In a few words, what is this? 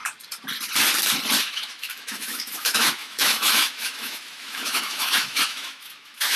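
shrink wrap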